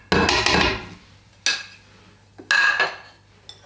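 Kitchen clatter: a spatula knocking and scraping a ceramic bowl held over a stainless-steel blender jar as cocoa powder is tipped in, with a handful of sharp knocks and clinks spread through.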